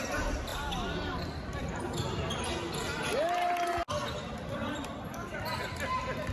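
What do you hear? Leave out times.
Basketball being dribbled on a hardwood gym floor during play, with players and spectators calling out, echoing in a large gym.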